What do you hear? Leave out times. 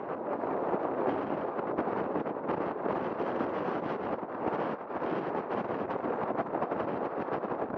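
Steady wind buffeting the microphone, mixed with the wash of choppy sea water around a small boat.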